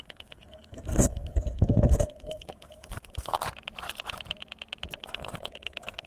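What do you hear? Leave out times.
Tiny 8-ohm speaker driven by a cheap soldered oscillator kit, putting out a quiet train of clicks with a faint tone.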